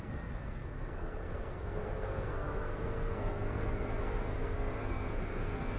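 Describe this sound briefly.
Yamaha NMAX scooter cruising at about 60–70 km/h on a wet road: wind rushing over the rider's microphone, over the steady drone of its single-cylinder engine and tyre noise.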